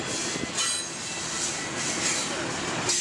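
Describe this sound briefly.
Norfolk Southern double-stack intermodal train's container well cars rolling past at speed: a steady rumble and clatter of steel wheels on rail.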